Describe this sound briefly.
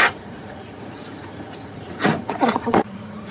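Metal square knocking, clinking and scraping against wood as it is set down and positioned for marking.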